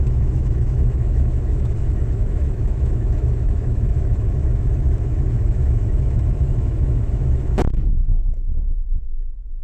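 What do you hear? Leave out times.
Vehicle engine running loud and low, heard from inside the cab.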